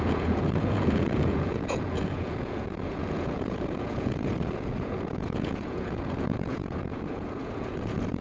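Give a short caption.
Toyota Land Cruiser driving a gravel road, heard from inside the cab: a steady rumble of tyres on gravel and engine, with a few short knocks from bumps.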